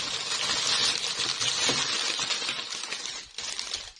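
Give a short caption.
Clear plastic wrapping crinkling and rustling under the hands in two long stretches, with small hard-plastic toy furniture pieces clicking and tapping against each other in between.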